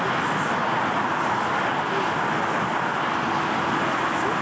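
Boeing 747 jet engines running at low thrust as the airliner taxis: a steady rush, with a faint steady whine joining about three seconds in.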